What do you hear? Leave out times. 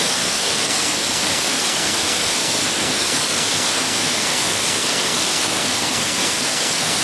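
Okgye Falls, a waterfall of about 20 m, pouring onto rock: a steady, unbroken rushing hiss of falling water that does not change.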